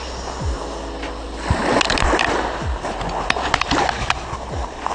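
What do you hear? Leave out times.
Small waves washing up a sandy beach as a steady hiss.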